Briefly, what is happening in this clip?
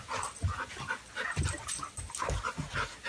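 Two dogs play-fighting, with heavy panting and a run of irregular short scuffles and thuds as they grapple.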